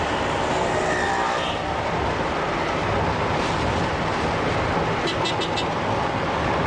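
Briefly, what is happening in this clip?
Steady engine and road noise of a moving car, heard from inside the cabin.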